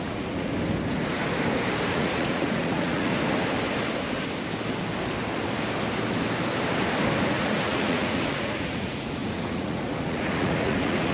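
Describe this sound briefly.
Waves surging and breaking, with wind buffeting the microphone.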